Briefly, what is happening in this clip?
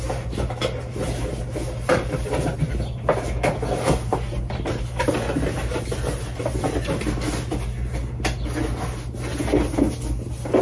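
Light knocks, taps and rustles of someone handling things close by.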